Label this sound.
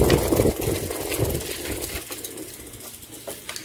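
wind, animal call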